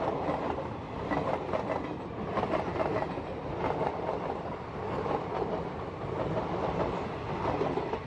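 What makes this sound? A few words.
train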